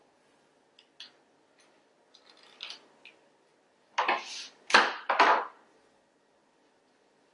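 A kitchen knife working on a cutting board: a few light clicks and taps, then three loud, short knocks and scrapes about four to six seconds in.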